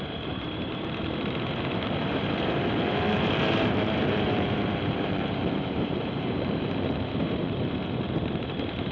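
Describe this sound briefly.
Motorcycle engine running at road speed under heavy wind rush on the microphone.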